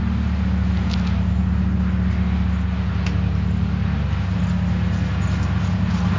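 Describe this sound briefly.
A steady low hum.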